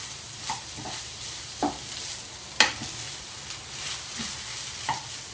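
Lentils, onion and celery sizzling steadily in hot oil in a frying pan as a wooden spoon stirs them to coat the lentils in the oil. The spoon knocks against the pan a few times, the sharpest about halfway through.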